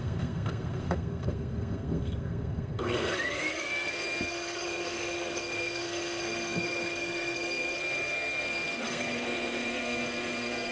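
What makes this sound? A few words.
die grinder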